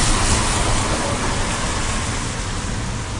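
Steady hiss of a wet town street: tyres on the wet road and rain. It swells slightly about half a second in and eases off towards the end.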